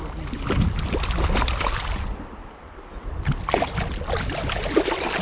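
A hooked grayling thrashing and splashing at the water's surface as it is reeled in, in two bouts with a short lull between, over the steady low rush of the river.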